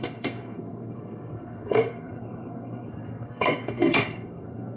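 A pot of crawfish at a rolling boil bubbling steadily, with sharp clinks and knocks of kitchenware against the aluminium pot: three quick ones at the start, one about two seconds in, and a louder cluster near the four-second mark.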